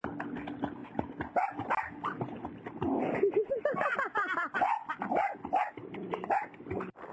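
A dog barking and yipping repeatedly in a pool, with water splashing around it.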